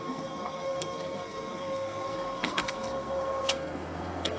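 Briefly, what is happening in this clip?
Machinery on a small kelp-fishing boat running with a steady hum and tone, with a few knocks.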